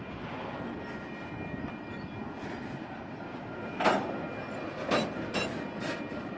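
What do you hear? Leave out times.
Intermodal freight train of trailers on flatcars rolling past with a steady rumble of wheels on rail.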